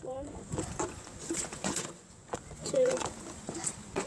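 A child's voice talking quietly in short bits, with a few sharp taps and knocks from a plastic water bottle being handled and tossed for a bottle flip.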